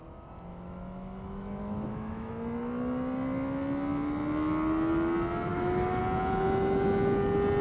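Honda CBR600RR sport bike's inline-four engine accelerating hard in one gear, most likely second, its pitch climbing steadily and unbroken as the revs rise. Over it is a growing rush of wind and water spray from the soaked track.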